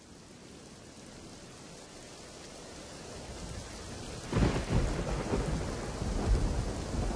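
Thunderstorm: steady rain fades in and builds, then a loud rumble of thunder breaks about four seconds in and rolls on, with the rain growing louder near the end.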